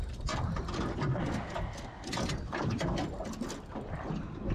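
Fishing reel being wound in against a heavy fish, giving irregular mechanical clicks and knocks over a low rumble.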